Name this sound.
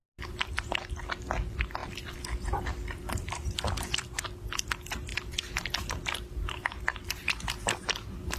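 rabbit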